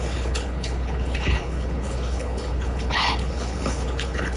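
Eating at a table: chewing and light clicks of chopsticks on bowls, with a soft thump about one and a half seconds in, over a steady low hum.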